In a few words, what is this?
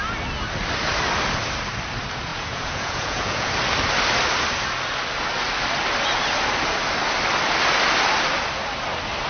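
ocean waves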